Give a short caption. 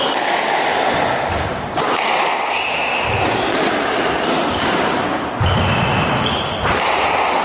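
Squash rally: a quick, irregular run of sharp cracks as the ball is struck by rackets and hits the walls, with short squeaks of shoes on the wooden court floor.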